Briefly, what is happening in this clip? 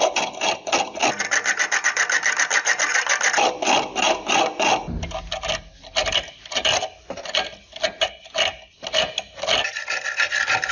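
A thin metal knife blade scraping rust from the steel case and pointer of an antique mechanical hanging scale.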